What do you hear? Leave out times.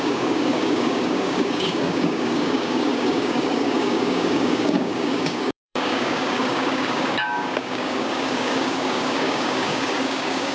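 A large aluminium biryani pot at a hard rolling boil over a burner, giving a steady rushing roar, with a few faint clinks of the metal ladle against the pot as it stirs the rice.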